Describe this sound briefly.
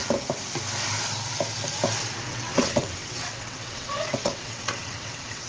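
Chicken, potatoes and onions sizzling steadily as they fry dry in a metal karahi, no water yet added.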